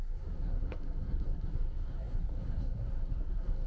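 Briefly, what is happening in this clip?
Steady low rumble of a vehicle driving at speed, engine and road noise heard from inside the cabin.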